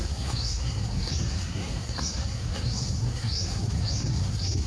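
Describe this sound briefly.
A macaque biting and chewing a green mango.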